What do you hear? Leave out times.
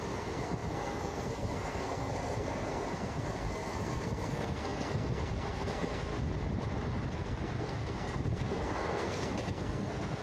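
Diesel-hauled express train, a WDM3D locomotive at its head, running flat out at about 110 km/h: a loud, unbroken rumble and clatter of wheels on rail.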